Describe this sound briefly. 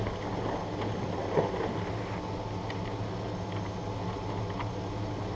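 A vehicle engine idling with a steady low hum, under footsteps and rustling in dry leaves and grass.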